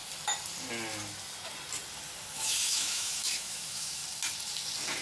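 Spiny gourd and tomato curry sizzling in a steel kadai, its little water hissing in the hot pan, while a spatula stirs and scrapes it. A few sharp metal clicks come as the spatula knocks the pan.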